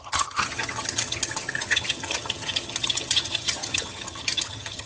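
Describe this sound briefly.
Food sizzling and crackling in a frying pan, with a dense run of small pops over a steady hiss and a low steady hum underneath.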